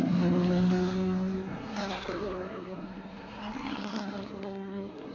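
Historic sports racing cars passing on a circuit. The engine note is loudest about a second in and then fades, and further cars rush past about two and four seconds in.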